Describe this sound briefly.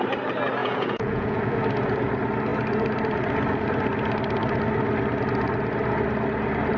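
Diesel engine of a crowded wooden river trawler running steadily at speed.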